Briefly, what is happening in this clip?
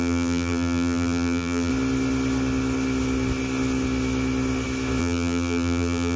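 Motorboat engine running at a steady towing speed, a constant drone that holds one pitch throughout.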